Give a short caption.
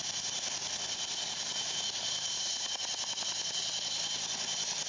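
Helicopter coming in to land, its turbine and rotor running steadily and loudly.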